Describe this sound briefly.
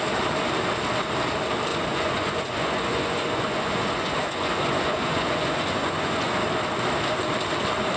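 Heavy monsoon rain pouring steadily onto a wet paved road and the surroundings, a dense even hiss.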